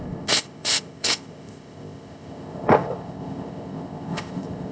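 Aerosol can of contact cleaner sprayed onto a cotton swab in three short hissing spurts, each under a quarter second and about half a second apart. A single sharp knock follows about three seconds in.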